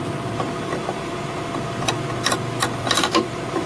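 Ethernet cable's RJ45 plug being pushed at the Ethernet shield's jack: a few small plastic clicks about halfway through, then a quick cluster of clicks near the end, over a steady low hum.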